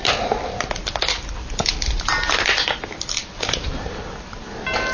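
Plastic packaging crinkling and crackling, with scattered light clicks, as a dressing is added to the bowl.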